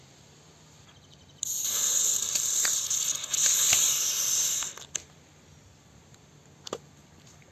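A shaken can of cola is pulled open: a sudden loud hiss of pressurised gas and foam spraying out of the opening, lasting about three seconds, followed by a few sharp clicks and taps.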